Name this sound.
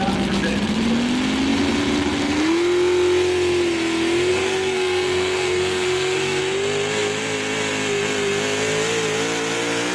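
pulling truck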